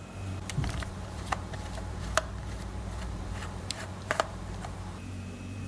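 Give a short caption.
Small screws being backed out of the plastic shell of a PlayStation 4 DualShock 4 controller with a precision screwdriver.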